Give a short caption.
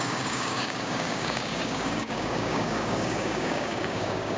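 Military helicopter flying low overhead, its rotor and turbine noise steady throughout.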